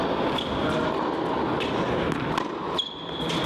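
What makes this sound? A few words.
tennis ball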